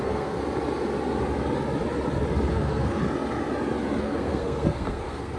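Bard 2.5-ton wall-hung heat pump running steadily in heat mode, its compressor and outdoor fan giving a continuous hum and rush of air.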